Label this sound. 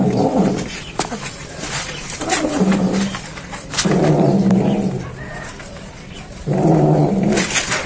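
cat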